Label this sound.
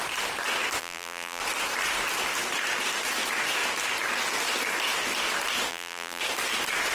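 audience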